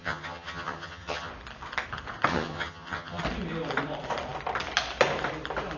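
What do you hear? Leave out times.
Table tennis balls clicking off paddles and the table in a multiball drill: a rapid, steady stream of sharp plastic ball impacts, a ball fed and hit back over and over.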